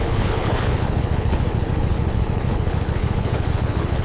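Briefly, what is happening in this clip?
Hyosung 250cc motorcycle engine running steadily at cruising speed, with wind rush over the helmet camera.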